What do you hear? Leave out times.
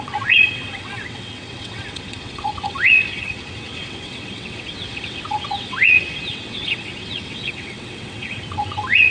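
Bird calls.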